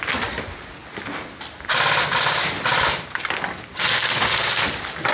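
Airsoft electric rifles firing two rapid full-auto bursts, each about a second long, a rattling string of quick clicks, the first about two seconds in and the second about four seconds in. A louder sharp crack follows near the end.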